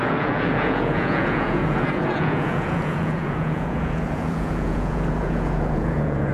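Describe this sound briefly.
Lockheed Martin F-22 Raptor jet fighters flying overhead in pairs, their F119 turbofan engines making a loud, continuous jet roar. Whining tones fall in pitch as each jet passes by.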